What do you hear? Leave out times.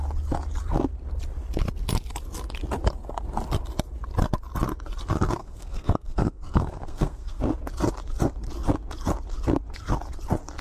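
Someone biting and chewing chunks of frost-covered ice: dense, crisp crunches one after another, with a steady low rumble underneath.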